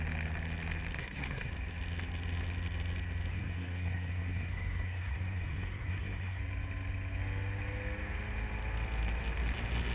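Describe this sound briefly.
Renault-engined formula car's engine running hard on track, heard onboard; its pitch climbs and drops back repeatedly as it accelerates and shifts.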